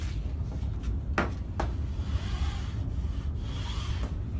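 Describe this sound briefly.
Gloved hand rubbing a paper towel over a sliding screen door and its frame: an irregular wiping hiss over a steady low rumble, with a couple of sharp knocks.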